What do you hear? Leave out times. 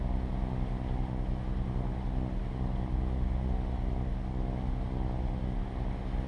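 A sailing catamaran's inboard diesel engine running at a steady speed while motoring under way, an even drone that holds its pitch throughout.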